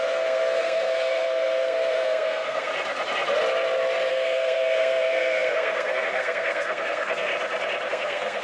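O-gauge model steam locomotive's whistle sounding two long blasts, two notes at once: the first breaks off about two and a half seconds in, the second starts a second later and stops near the end.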